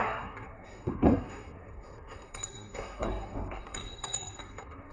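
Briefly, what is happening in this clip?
A metal spoon clinking and scraping against square glass dessert cups.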